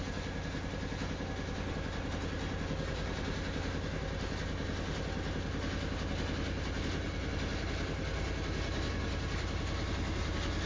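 Engine of a small wooden river boat running steadily under way, a constant low hum, with water rushing and splashing along the hull.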